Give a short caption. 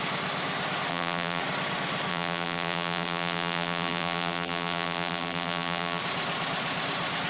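Freshly rebuilt single-port 1600 air-cooled VW flat-four idling.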